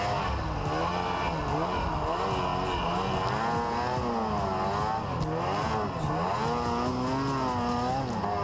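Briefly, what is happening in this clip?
Snowmobile engine revving up and down without a break as it is ridden through deep powder.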